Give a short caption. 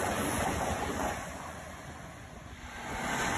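Passenger trains passing close at speed, their wheels beating a rapid, even clickety-clack over the rail joints.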